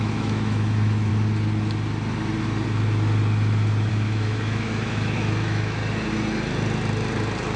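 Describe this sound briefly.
Snapper Yard Cruiser zero-turn riding mower's 14.5 hp engine, freshly tuned up and fitted with a new muffler, running just after starting.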